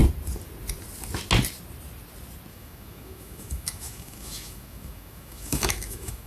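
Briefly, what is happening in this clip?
Small hard-plastic toy pieces being handled: a Playmobil figure and its accessories clicking and tapping against fingers and each other, about a dozen scattered sharp clicks with quiet gaps between them.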